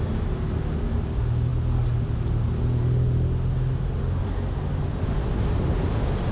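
Steady low rumble of city traffic, with a vehicle engine's hum that swells about one and a half seconds in and then fades.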